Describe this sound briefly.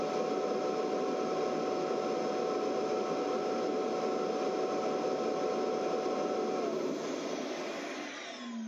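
Roidmi EVE Plus dust station's self-emptying suction motor running at full power, drawing dirt out of the docked robot's bin, with a steady whine over its rush of air.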